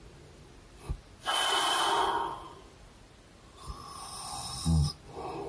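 A man asleep breathing heavily, picked up by a phone microphone: a long noisy breath about one and a half seconds in, then another breath that ends in a short, low snore about four and a half seconds in, followed by a softer breath.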